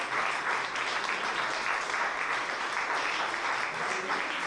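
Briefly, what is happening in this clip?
Audience applause.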